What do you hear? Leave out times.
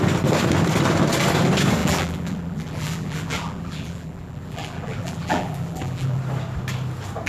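Rustling and scraping from a black plastic pot full of soil, with a rubber plant cutting in it, being moved across a concrete floor.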